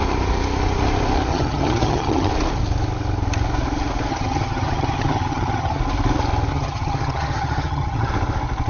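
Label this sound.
motorcycle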